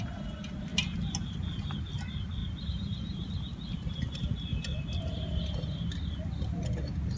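A small bird trilling a fast, even run of high chirps from about half a second in until near the end, over a steady low rumble. Scattered light clicks and taps come from puppies eating rice out of a steel bowl.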